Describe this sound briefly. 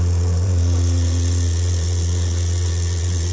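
Small tiller-steered outboard motor running steadily at cruising speed, pushing an aluminum fishing boat under way: a loud, even drone that does not change pitch.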